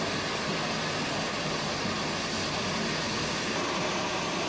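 Steady, even rushing hiss of steam from a standing steam locomotive.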